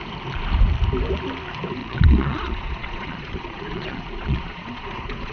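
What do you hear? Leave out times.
Underwater sound through a waterproof camera housing: a steady muffled water hiss broken by irregular low thumps and knocks, about half a dozen of them sharp.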